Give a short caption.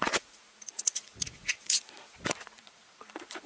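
Irregular metallic clicks, taps and rattles of a long socket extension being fitted onto and turned on the screws of worm-drive hose clamps, checking that they are tight, with a couple of louder knocks.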